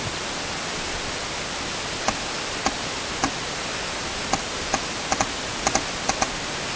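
Scattered sharp pops of paintball markers firing, single shots and quick doubles, faint against a steady hiss.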